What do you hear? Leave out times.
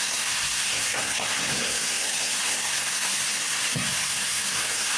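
Onions frying in oil in a wok over a gas flame, sizzling steadily, with occasional clinks of a metal spoon against the pan.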